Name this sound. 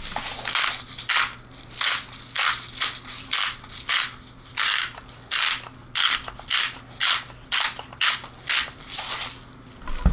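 spice grinder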